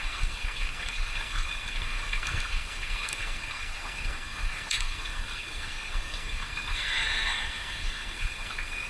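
Spring water trickling and dripping over rock and sand. A few sharp clicks come through, the loudest about five seconds in, as carabiners and rappel gear are handled.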